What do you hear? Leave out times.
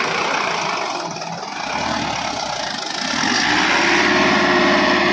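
Diesel farm tractor engine running hard under load as it reverses a loaded sand trolley through mud.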